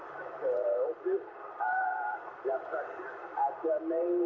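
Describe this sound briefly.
Voice of a distant station coming through a Yaesu FT-450 transceiver's speaker on upper sideband in the 27 MHz CB band: thin, narrow-band speech over a steady bed of receiver hiss.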